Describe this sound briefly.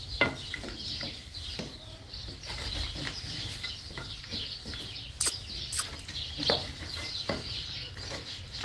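A utensil stirring and scraping in a cooking pot: a dense run of small clicks and scrapes.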